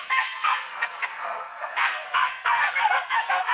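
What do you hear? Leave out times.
A pack of hunting dogs barking and yelping together in a dense, overlapping chorus.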